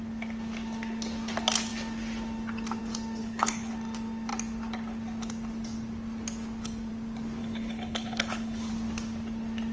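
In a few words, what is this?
hand tool handling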